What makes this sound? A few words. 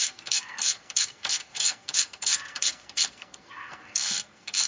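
ratchet wrench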